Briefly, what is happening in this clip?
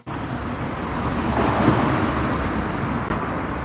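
Night ambience: a steady high cricket trill.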